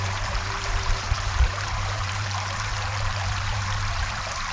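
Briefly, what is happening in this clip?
A steady rushing hiss of outdoor noise.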